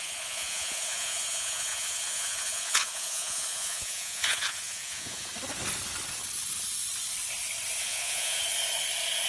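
GeoTrax battery-powered toy trains and plane running on their plastic track: a steady whir of small motors and gears, with two sharp clicks around the middle.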